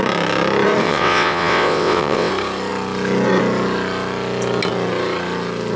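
Two Beyblade spinning tops whirring as they spin and grind against each other in the stadium, louder for the first two seconds and then settling. A single sharp clack about five seconds in.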